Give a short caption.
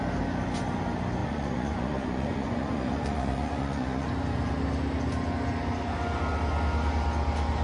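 Trains pulling out: a CDOT GP40-3H diesel locomotive and Kawasaki M8 electric multiple-unit cars moving past.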